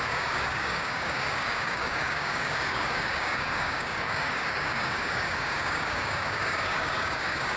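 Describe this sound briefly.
Heavy rain pouring in a steady hiss, with traffic wading through floodwater on the road.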